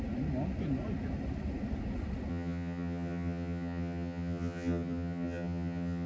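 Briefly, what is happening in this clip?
Steady low rumble of a car heard from inside the cabin, with quiet voices over it.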